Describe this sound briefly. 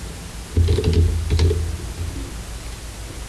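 Typing on a computer keyboard: two quick runs of keystrokes.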